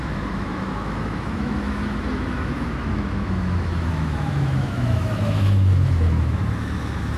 A côté de La Station, Nice, France - Next to La Station at rush hour
Cars, faint bird chirps
7 May